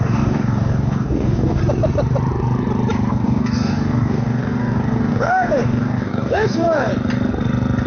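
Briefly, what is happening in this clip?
Riding lawn mower engine running steadily as the mower is driven through shallow creek water.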